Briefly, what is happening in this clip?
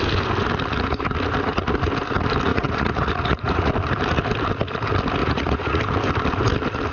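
Water splashing and churning right at a waterproof action camera held at the surface, as a swimmer thrashes through the pool; a dense, steady rush with low rumble.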